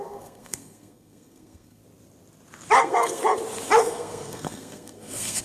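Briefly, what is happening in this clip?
Dog barking in two quick runs of sharp barks.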